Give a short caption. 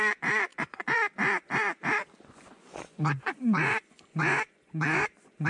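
Mallard duck call blown to working ducks.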